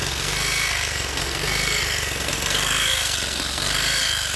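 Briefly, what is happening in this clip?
Walk-behind sod cutter's Kohler Command Pro 11 petrol engine running steadily.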